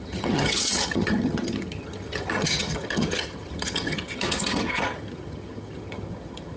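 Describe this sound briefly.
A plastic radio housing being handled and turned over during disassembly: scattered plastic clicks, knocks and rattles.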